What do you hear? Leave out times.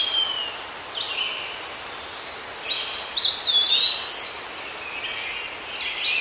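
Birds calling.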